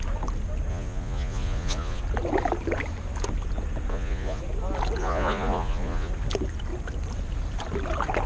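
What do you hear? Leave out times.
Kayak paddle strokes on calm water.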